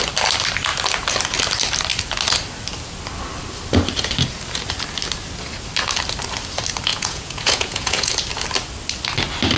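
Thin plastic blind bag crinkling and tearing in bursts as it is handled and ripped open by hand, with a couple of soft knocks about three and a half seconds in.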